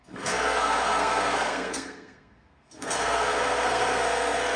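Electric motor of a 1962 Vibro Shear, a Pullmax-type reciprocating metal-forming machine, switched on for its first run after rewiring: it comes up to a steady hum, is cut off and winds down about two seconds in, then starts again about three seconds in and keeps running.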